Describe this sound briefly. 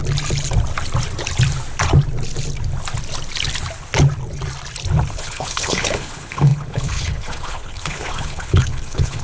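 Canoe being paddled, heard through a GoPro mounted on the boat: water rushing along the hull, a low rumble of hull vibration carried through the camera mount, and frequent sharp knocks, typical of the paddle bumping the gunwale.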